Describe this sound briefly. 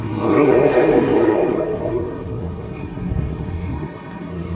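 Amtrak San Joaquin passenger train departing.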